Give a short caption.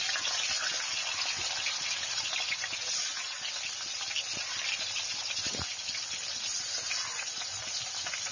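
Pieces of chela fish, salted and turmeric-coated, sizzling and crackling as they shallow-fry in hot mustard oil.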